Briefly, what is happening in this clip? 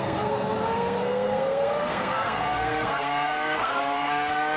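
Sauber's Ferrari 3.0-litre V10 Formula 1 engine at racing speed, heard onboard: a high scream that climbs through the gears with quick upshifts, each a sudden drop in pitch.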